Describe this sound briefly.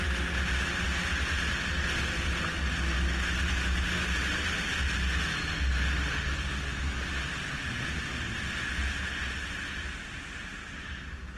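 Sport motorcycle ridden through traffic.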